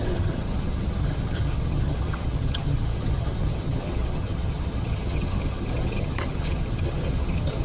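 Steady, high-pitched drone of insects, with one sharp click about two-thirds of the way in.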